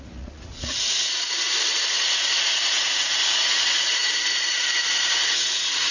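Belt grinder grinding the face of a slotted metal handle fitting held flat against the platen: a steady, even hiss of abrasive belt on metal that starts suddenly about half a second in.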